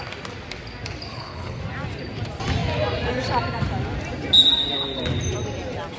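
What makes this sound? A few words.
scoreboard horn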